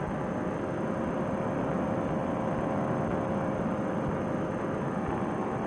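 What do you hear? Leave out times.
Paramotor trike's engine and propeller running steadily in flight, an even-pitched hum under rushing air noise.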